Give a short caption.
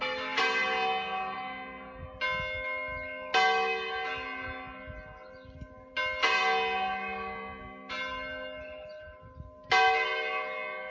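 Five-bell church peal in G, cast by Carlo Ottolina of Seregno in 1947, rung with the bells swung up in their frame.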